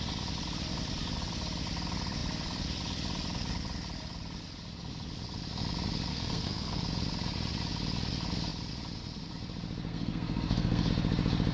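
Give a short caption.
Engine-driven table circular saw ripping coconut-wood beams lengthwise, a steady high-pitched cutting noise over the running engine.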